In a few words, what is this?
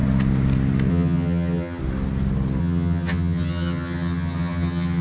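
vehicle engine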